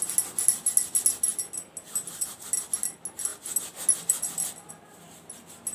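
Dried fenugreek leaves (kasuri methi) crackling as they are crushed and rubbed between the palms, with the bangles on the wrist clinking in quick succession. The rustling clicks come thick and fast, then thin out to a few near the end.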